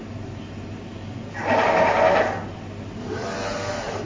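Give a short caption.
UV6090 flatbed UV printer's print carriage shuttling back and forth as it prints, its drive motor whining up and falling in pitch on each pass.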